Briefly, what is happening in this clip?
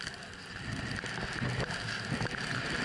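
Snowboard sliding and carving over snow.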